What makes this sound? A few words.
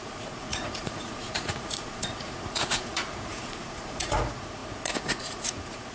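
fork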